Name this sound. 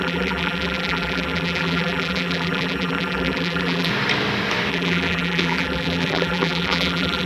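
cutlery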